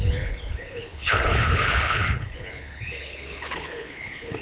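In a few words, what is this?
birds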